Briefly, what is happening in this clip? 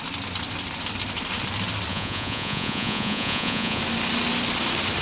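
Modified 4x4 pulling truck's engine idling, its pitch shifting a little as it waits at the sled hitch.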